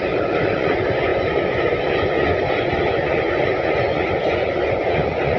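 Diesel locomotive of a goods train passing slowly, its engine running with a steady rumble, as the covered freight wagons behind it roll by.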